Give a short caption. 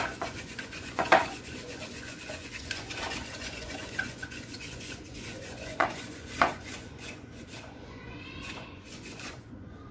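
Irregular clicks, taps and clatter of small tools and hard parts being picked up, set down and handled on a workbench, with a steady low background noise.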